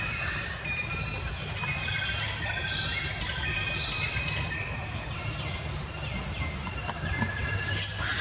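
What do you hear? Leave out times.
Steady high-pitched drone of a forest insect chorus, with repeated short chirps over it and a low steady rumble underneath.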